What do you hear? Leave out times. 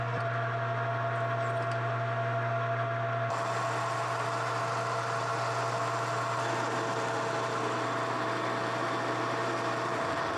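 Metal lathe running and turning a metal workpiece, the cutting tool taking chips: a steady motor hum with a whine.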